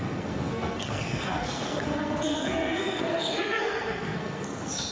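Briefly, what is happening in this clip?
Basketball game in a large echoing gym: the ball bouncing on the hardwood floor amid players' shouts and calls.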